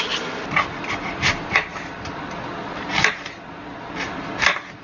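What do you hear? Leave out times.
Kitchen knife cutting spinach and apple on a wooden cutting board, with sharp knocks of the blade against the board.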